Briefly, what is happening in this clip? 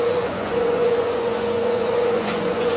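Upright bagless vacuum cleaner running on a rug with a steady motor whine.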